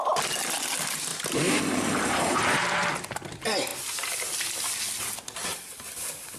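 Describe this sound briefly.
A spoon stirring and scraping through a mixture in a dish, and a spatula scraping crumbly food onto a plate, with scattered clicks and knocks.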